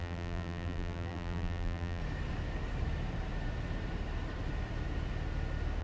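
A sailboat's engine running steadily under way, a constant low hum with no change in pace.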